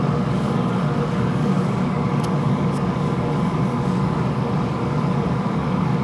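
Steady low mechanical hum with hiss and a faint steady whine, with a few faint ticks.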